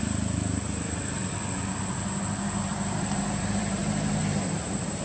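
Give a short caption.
A low engine drone running steadily, swelling and shifting slightly in pitch, with a thin high steady tone above it.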